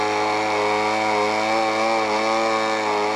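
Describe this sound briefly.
KMD-2.5 model diesel, a 2.5 cc compression-ignition two-stroke, running warm with its propeller turning, a steady buzzing note that wavers slightly.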